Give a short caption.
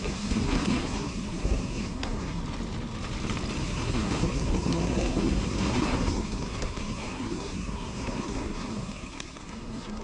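Mountain bike descending a dirt singletrack: steady wind rush on the microphone and rumble of tyres on dirt, with scattered rattles and knocks from the bike over bumps.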